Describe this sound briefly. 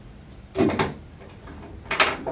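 Metal clicks and clanks of a WCS tube trap being handled on a table: the trap's strike bar, dog and safety knocking against its metal tube.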